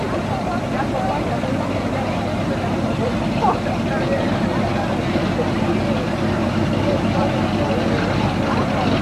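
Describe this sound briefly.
Street-parade noise: crowd chatter over passing vehicles.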